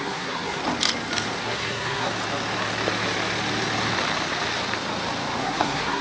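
A heavy truck's engine idling steadily, a low hum that grows stronger for a few seconds in the middle.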